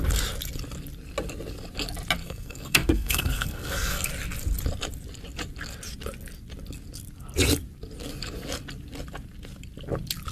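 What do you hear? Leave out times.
Close-miked eating of meatballs in spicy broth: irregular wet chewing and biting sounds, with some scraping.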